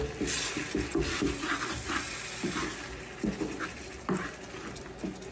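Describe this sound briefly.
Wooden spatula stirring a simmering sauce of tomatoes in a pan, knocking and scraping against the pan in irregular, uneven strokes.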